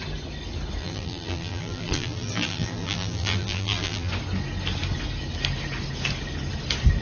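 Light, scattered taps and clicks, more frequent from about two seconds in, over a steady low room hum.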